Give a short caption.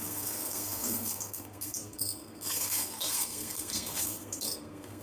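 Dry chana dal poured from a small steel tumbler onto rice and urad dal in a steel bowl.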